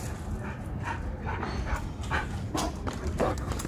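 A dog panting close by, short breaths coming about twice a second.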